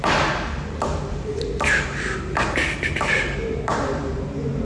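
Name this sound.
finger snap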